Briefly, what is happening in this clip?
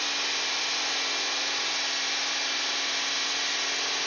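Ryobi One+ brushless hammer drill drilling into a concrete block, its motor pitch dropping and wavering under load.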